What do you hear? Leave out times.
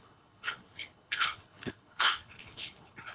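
Die-cut paper pieces being peeled off a sticky cutting mat with a thin spatula tool: a series of short, crisp crackles and rustles as the paper pulls away from the adhesive, which is sticky enough to tear the paper.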